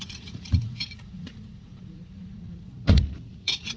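A car's passenger door is slammed shut about three seconds in, after the rustling and small clicks of someone climbing out of the seat; two sharp clicks follow. A steady low engine hum runs underneath, the car idling.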